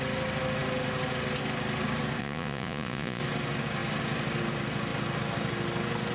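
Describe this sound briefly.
Ride-on lawn tractor's engine running steadily as it mows, its pitch wandering slightly as it moves about the yard. An electric push mower runs too.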